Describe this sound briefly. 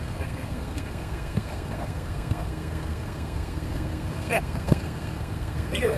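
Outdoor soccer pickup game: faint distant shouts of players over a steady low rumble, with a few sharp thuds of a soccer ball being kicked.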